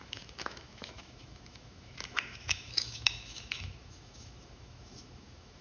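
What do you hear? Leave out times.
Small plastic case being handled and opened.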